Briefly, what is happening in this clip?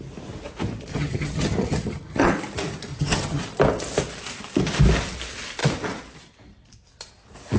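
Cardboard box being opened and its packed contents handled: irregular rustling and scraping with scattered knocks.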